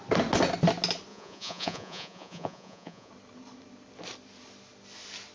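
A few sharp knocks and clicks of things being handled, clustered about half a second in, followed by softer scattered handling sounds.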